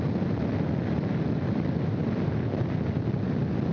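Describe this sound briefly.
Honda VFR750 motorcycle cruising at a steady speed, its V4 engine running under a loud, unbroken rush of wind on the microphone.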